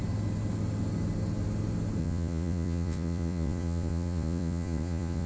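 Helicopter cabin noise: the steady low drone of the rotor and engine, heard from inside the cabin in flight.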